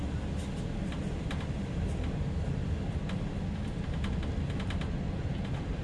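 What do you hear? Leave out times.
Passenger train running at speed through a long rail tunnel, heard inside the carriage at its rear end door: a steady, loud rumble of wheels on the rails, with scattered clicks and rattles.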